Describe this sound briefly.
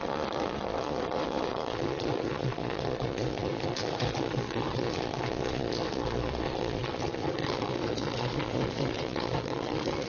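A thin stream of water pouring and splashing onto a soaked folded napkin and the table top: a dense crackling patter of drops.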